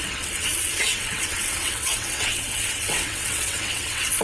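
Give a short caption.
Sliced shallots, garlic and ground red chili paste sizzling in hot oil in a wok while a metal spatula stirs them, with a few sharp taps and scrapes of the spatula against the pan.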